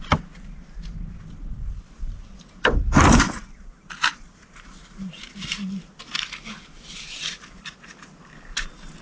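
Dry sticks being handled and laid into a stone fire pit: scattered clicks and light wooden knocks with some rustling, and one louder thump about two and a half seconds in.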